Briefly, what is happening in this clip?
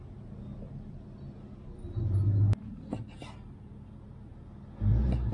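Kitchen knife cutting through a lime on a wooden cutting board.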